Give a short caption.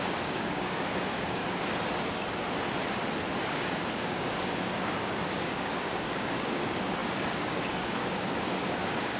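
Steady, loud rush of churning water in an indoor dragon boat paddling tank, the water stirred up by a crew paddling hard.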